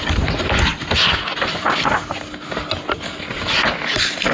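Pages of a thick paperback book being turned by hand: paper rustling and swishing, broken by several sharp flaps and taps, the sharpest a little after four seconds in.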